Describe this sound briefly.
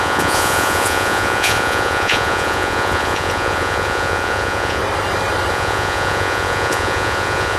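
Level crossing's audible warning sounding while the barriers lower: a repeating alarm tone over a steady low drone, with a few sharp clicks.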